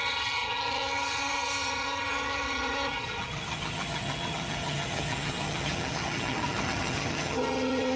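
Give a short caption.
ALCO diesel locomotive hauling a goods train at speed, sounding its multi-tone horn in three blasts.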